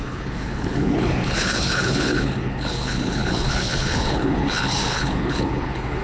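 Spinning reel's drag buzzing and clicking steadily as a hooked fish runs hard and strips line from the reel on light 6 lb line.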